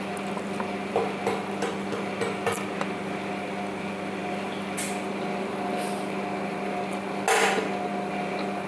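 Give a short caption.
Eating by hand from ceramic plates.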